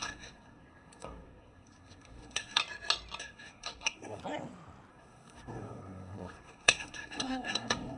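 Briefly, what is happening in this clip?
Knife slicing kielbasa on a plate, the blade clicking against the plate in short runs of taps.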